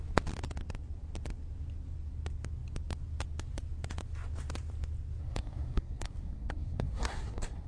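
Scattered sharp clicks and taps at irregular spacing, several a second at times, over a steady low hum.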